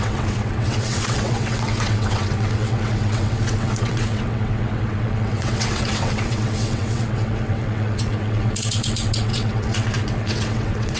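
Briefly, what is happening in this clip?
A plastic bubble mailer being handled and opened.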